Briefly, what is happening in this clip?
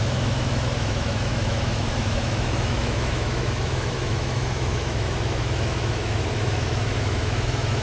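Ford 5.0 (302) V8 with a BBK throttle body idling steadily, heard up close in the open engine bay.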